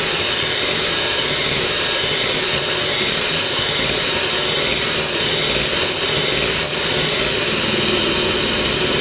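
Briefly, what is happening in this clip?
Electric hand mixer running steadily at speed, its twin wire beaters whirring through cake batter as an egg is beaten into the creamed sugar.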